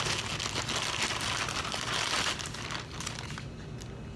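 Clear plastic bag crinkling as hands rummage through it and pull out a packet. The rustling fades after about two and a half seconds, leaving a few faint rustles.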